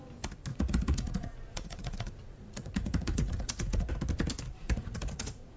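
Typing on a computer keyboard: runs of quick keystrokes with a short pause a little over two seconds in, stopping shortly before the end.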